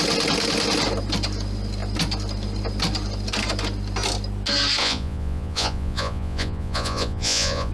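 Computerised embroidery machine stitching: about a second of fast continuous needle strokes, then short stop-start runs of stitching and clicks as it works the last stitches of the design in the hoop.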